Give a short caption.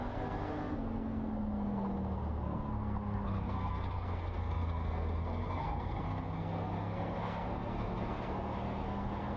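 Race car engine heard from inside the cockpit, running hard at racing speed; its pitch climbs and falls several times as the car slows for the turns and accelerates out of them.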